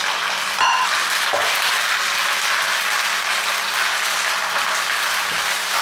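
Kangkung (water spinach) sizzling as it is stir-fried in hot garlic oil in a wok, being turned with a utensil. A sharp clank about half a second in, the loudest moment, with a smaller click just after.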